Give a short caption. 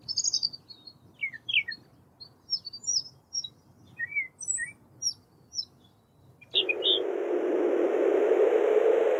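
Small birds chirping in short, scattered calls.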